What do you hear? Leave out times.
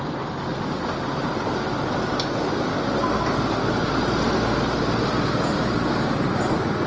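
Narrow-gauge diesel locomotive with a string of empty sugar-cane wagons. A steady engine hum comes first.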